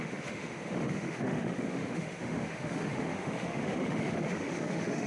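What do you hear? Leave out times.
Storm wind and rain ahead of a hurricane.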